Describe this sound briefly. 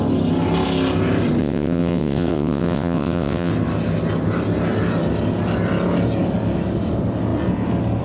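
Racing powerboat engines running at speed as the boats pass: a loud, continuous drone whose engine tones rise and fall as they go by.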